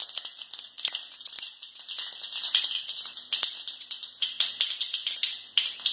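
Mustard seeds spluttering in hot oil in a steel kadai: a rapid, irregular crackle of sharp little pops.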